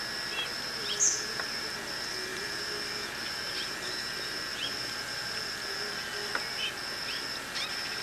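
Outdoor insect chorus: a high, pulsing trill that repeats about twice a second, with scattered short bird chirps over it.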